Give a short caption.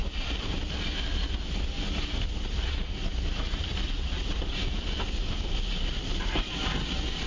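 Heritage steam railway carriage running along the track, heard from its open window.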